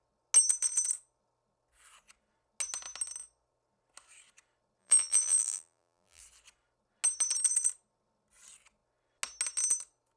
Sound effects > Objects / House appliances
METLImpt-Blue Snowball Microphone, CU Tin Metal Bell, Drop Nicholas Judy TDC
A tin metal bell dropping.
Blue-brand, foley, metal, Blue-Snowball, tin, drop, bell